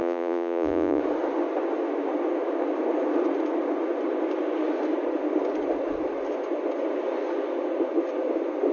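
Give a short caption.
Steady road noise of a vehicle driving along a highway: an even rumble of tyres and wind.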